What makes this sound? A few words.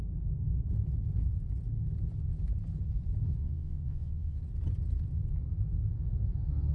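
car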